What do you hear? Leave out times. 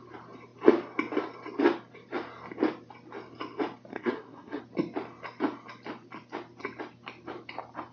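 Close-miked chewing of a soft, moist cookie, with many small wet mouth clicks.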